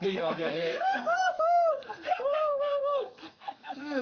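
Young men's voices laughing and calling out, with several high-pitched, drawn-out vocal sounds in the middle.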